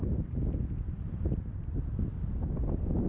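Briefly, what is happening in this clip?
Strong gusting wind buffeting the camera's microphone: a loud, low rumble that rises and falls with the gusts.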